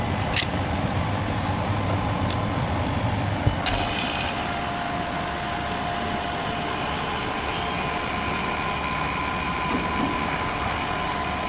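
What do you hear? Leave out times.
Vacuum laminator running with a steady hum while its chamber is pumped down and held under vacuum.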